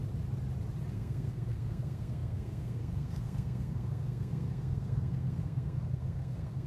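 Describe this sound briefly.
Steady low rumble of city road traffic, with no breaks or sudden sounds.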